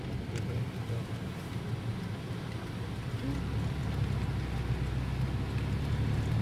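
Steady running noise of a car on the move: a low engine hum under a constant road hiss.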